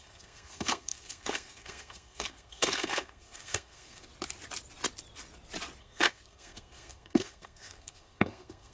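Metal hand trowel stirring dry Portland cement and sand in a plastic tub: irregular gritty scrapes and clicks, with a longer scrape about two and a half seconds in.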